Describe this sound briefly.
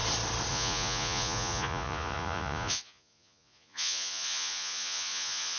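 Airbrush spraying paint.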